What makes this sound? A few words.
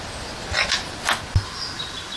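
car tyre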